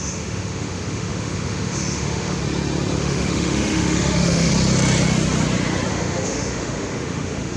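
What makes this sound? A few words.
traffic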